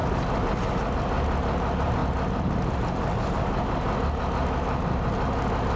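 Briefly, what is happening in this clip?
A fishing boat's engine running steadily at a low, even idle, a constant low drone with no change in pitch or level.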